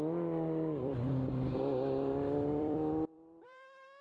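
Motor vehicle engine revving loudly for about three seconds, its pitch wavering and dipping, then cutting off abruptly to a much fainter steady tone near the end.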